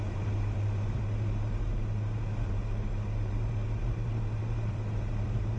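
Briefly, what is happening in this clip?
A car driving on a snow-covered road, heard from inside the cabin: a steady low engine and road hum.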